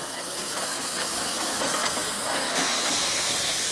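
Px38 narrow-gauge steam locomotive moving slowly, with a steady hiss of escaping steam from its cylinder drain cocks. The hiss gets louder and brighter a little under three seconds in.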